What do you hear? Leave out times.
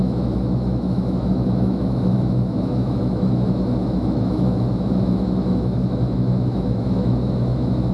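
Vertical wind tunnel for indoor skydiving running at flying speed: a loud, steady rush of air from its fans, with a low steady fan hum under it.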